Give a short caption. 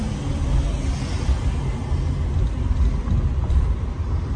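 Car engine and road noise.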